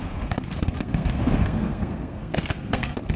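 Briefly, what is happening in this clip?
Fireworks display.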